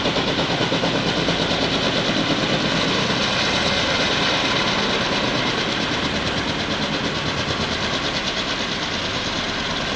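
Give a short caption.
Heavy-lift logging helicopter flying on a long line, its rotor blades beating fast and steadily over the turbine's noise.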